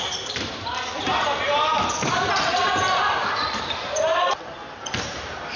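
Basketball game: players and coaches shouting across the court while the ball bounces on the wooden floor. The sound drops abruptly about four and a half seconds in.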